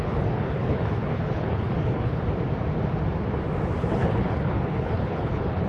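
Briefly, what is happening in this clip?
Waterfall: a steady rush of falling water, heaviest in the low rumble.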